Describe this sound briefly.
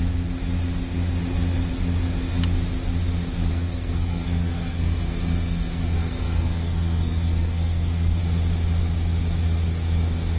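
Floatplane propeller engines droning steadily, heard from inside the cockpit on the approach over water.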